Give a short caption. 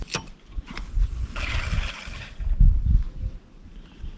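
Scattered small clicks, knocks and scrapes of fishing gear being handled aboard a kayak.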